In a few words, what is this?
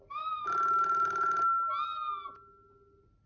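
telephone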